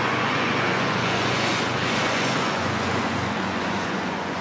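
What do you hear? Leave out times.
Steady background noise of city traffic.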